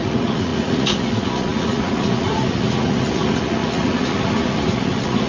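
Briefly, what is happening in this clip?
Steady hum and low rumble of a tram standing still, heard from inside the driver's cab, with road traffic passing.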